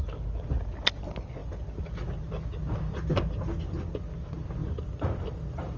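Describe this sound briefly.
Close-miked chewing and biting of rice and fried fish, with many sharp wet mouth clicks.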